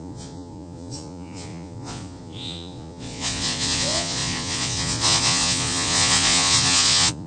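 A small foil seasoning sachet crinkling and being torn and shaken out over a wok, a loud crackly rustle from about three seconds in that stops abruptly about four seconds later, over a low steady hum.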